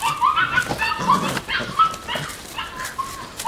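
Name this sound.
puppy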